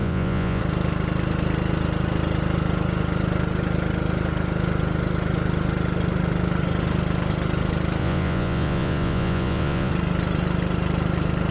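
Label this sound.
boat engine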